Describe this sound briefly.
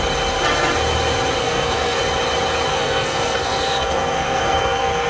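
Metal lathe running under power, turning a steel shaft, with a steady whine from the spinning chuck and drive.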